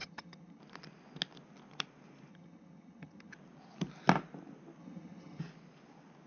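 Light clicks and ticks of a metal nut driver working small nuts on a plastic RC truck axle part, with a louder knock a little past the middle as the part or tool is handled.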